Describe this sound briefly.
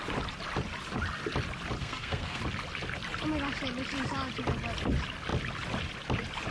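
Water washing and lapping against a moving kayak on calm water, with wind on the microphone and irregular sharp knocks and taps scattered throughout.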